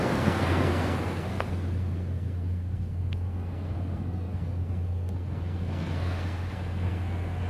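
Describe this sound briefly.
Surf breaking on a sandy beach.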